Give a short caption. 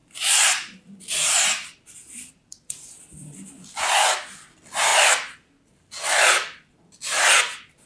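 Dry green floral foam being scored with a blade.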